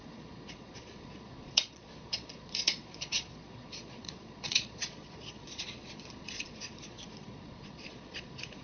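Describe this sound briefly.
Scissors cutting slowly through a small, brittle blue plastic cup, in short irregular snips and crunches.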